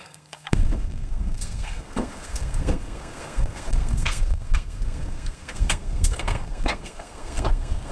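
Wind buffeting the microphone, starting suddenly about half a second in, with scattered knocks and clanks throughout.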